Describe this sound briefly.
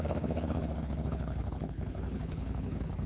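Can-Am Renegade 1000 ATV's V-twin engine running steadily with a deep, even rumble.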